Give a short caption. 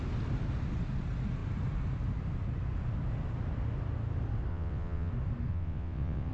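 Steady ride noise on a motorcycle taxi: wind rushing over the microphone, mixed with the motorcycle's engine hum and the surrounding road traffic, the engine pitch shifting slightly now and then.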